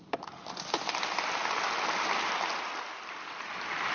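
Large audience applauding: dense clapping that builds up within the first second, holds, and eases slightly near the end.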